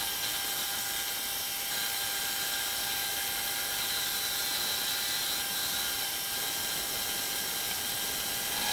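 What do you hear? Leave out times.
Homemade metal lathe running, its tool bit turning down a spinning steel shaft.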